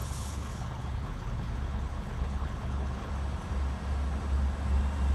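Class 158 diesel multiple unit pulling away under power, its diesel engine a low drone that grows louder and pulses as the train draws near. A short hiss right at the start.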